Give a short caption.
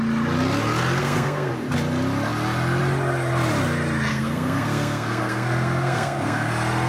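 Chevrolet Silverado V8 revving up and down over and over while doing donuts, heard from inside the cab.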